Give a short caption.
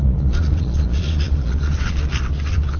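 A deep, steady rumble that slowly fades.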